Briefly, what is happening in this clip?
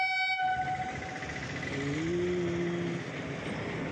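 Electric locomotive sounding its horn as it hauls a passenger train past at speed.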